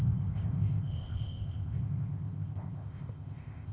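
A steady low rumble with faint voices in the background, and a brief high tone about a second in.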